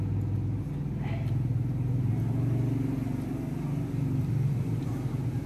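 A motor running with a steady low rumble.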